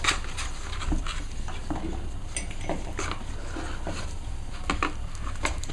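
Six-week-old Cavalier King Charles spaniel puppies scuffling in play, their paws and claws making a run of small irregular taps and scrabbles, over a low steady hum.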